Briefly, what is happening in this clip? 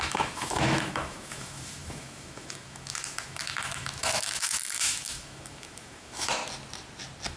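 Plastic shrink wrap on a Blu-ray case crinkling and tearing as it is cut open with a small knife. The sound comes in irregular spells.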